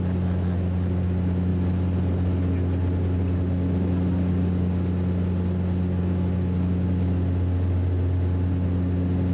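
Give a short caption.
Inside the cabin of a DHC-8 Q400 turboprop climbing just after takeoff: the six-bladed propellers and engines make a loud, steady low drone, a strong deep hum with fainter evenly spaced hums above it.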